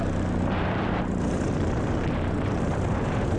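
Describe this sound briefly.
A paramotor's engine and propeller running steadily in flight, with wind rushing over the microphone.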